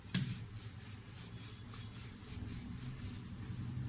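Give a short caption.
Wooden rolling pin rolling out paratha dough on a floured countertop, a low rubbing rumble.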